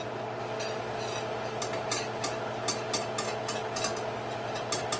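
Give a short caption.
A wire whisk beating pancake batter in a stainless steel bowl.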